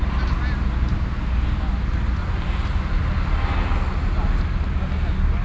陳中和墓園, Kaohsiung City - in the Park
in the Park, Traffic Sound, In the cemetery, Also monuments, now is also a park
15 May, 17:08